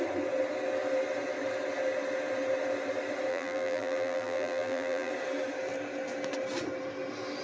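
CNC diode laser engraver running while it cuts: a steady hum of its fans and motors, with a few light clicks in the second half.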